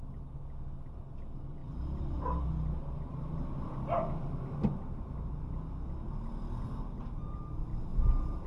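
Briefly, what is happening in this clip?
Vehicle cabin noise picked up by a dash camera's microphone while driving: steady low road and engine rumble, with a few sharp knocks.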